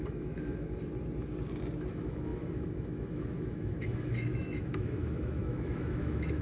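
Steady low background rumble and hum, growing louder near the end, with a faint click about five seconds in.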